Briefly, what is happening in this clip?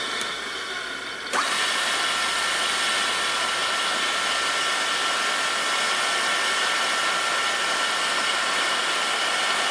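Breda R1880MP radial drill running, its motor and gearbox making a steady whir.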